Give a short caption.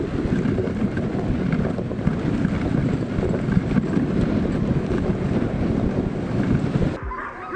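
Dog sled running over a packed-snow trail behind a team of Alaskan huskies: a steady rush of runner noise and wind on the microphone.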